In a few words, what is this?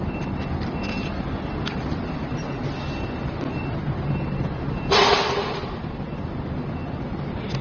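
workshop ambience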